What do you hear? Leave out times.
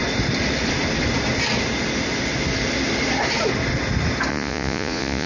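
Steady hiss and hum of a Prussian P8 steam locomotive, 38 2267, standing at rest.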